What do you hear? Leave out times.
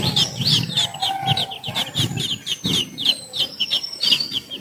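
Songbird nestlings begging.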